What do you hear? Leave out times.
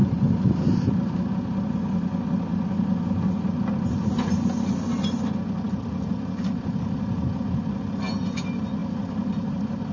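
Truck engine running steadily to power a truck-mounted hydraulic crane as it lifts and swings a concrete sewer ring off the flatbed.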